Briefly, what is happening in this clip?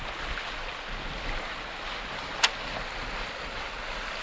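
Water swishing and lapping along the hull of a small sailboat under way, with wind.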